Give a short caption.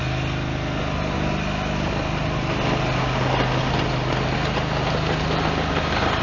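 Scag Tiger Cat zero-turn mower's engine running steadily while the mower pushes dirt with a front blade.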